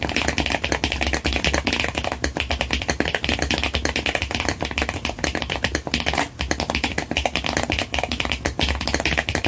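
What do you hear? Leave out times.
Fast, continuous typing on a handwired DIY mechanical keyboard built on a cardboard base: a dense stream of keystroke clacks.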